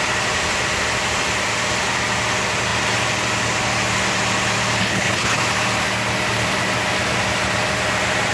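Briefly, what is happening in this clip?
Robowash touchless car wash in its high-pressure wash stage: jets of water spraying steadily onto a car's front, over the steady hum of the wash machinery.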